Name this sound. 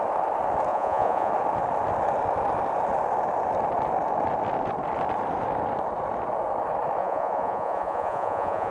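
skateboard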